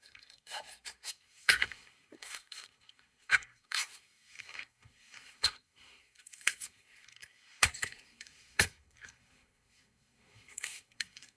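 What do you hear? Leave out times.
Kitchen knife cutting a green bell pepper on a plastic cutting board: irregular sharp knocks of the blade and the pepper on the board, with short scrapes in between.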